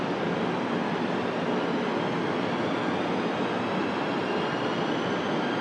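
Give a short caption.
KTM Komuter electric multiple-unit train standing at the platform, its onboard equipment giving a steady hum and rush.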